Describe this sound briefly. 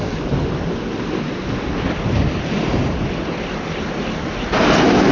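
Sea waves washing and breaking against shoreline rocks, with wind buffeting the microphone.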